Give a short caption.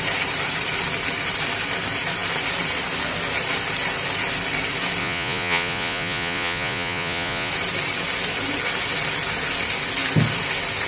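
Yogurt-marinated chicken in its gravy simmering in a nonstick kadai, a steady sizzle and bubbling with a few small pops.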